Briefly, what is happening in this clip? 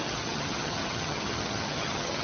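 Waterfall pouring over a man-made cut-stone weir in several streams into a plunge pool: a steady, unbroken rush of falling water.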